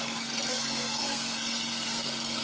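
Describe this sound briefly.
Small engine running steadily: a constant hum with a broad hiss over it.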